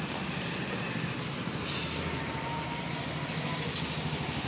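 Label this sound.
motorcycle engine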